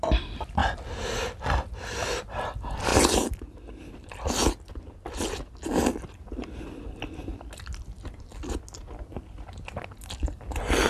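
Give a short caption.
Close-up eating sounds: fried chicken and rice being bitten, crunched and chewed.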